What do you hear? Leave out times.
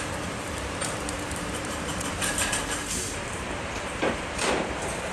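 Steady sizzling hiss of fish grilling in wire baskets over charcoal embers.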